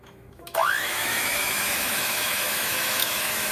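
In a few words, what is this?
hand mixer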